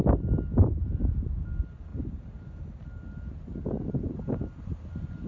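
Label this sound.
reversing alarm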